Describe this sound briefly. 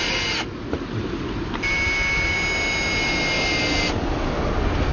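Power drill-driver driving a screw into an ice box. The motor whines in short runs.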